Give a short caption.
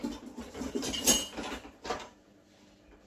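Cup and dishes clattering.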